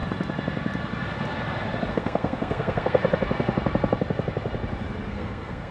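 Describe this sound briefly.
RAF Boeing Chinook HC6A tandem-rotor helicopter flying overhead.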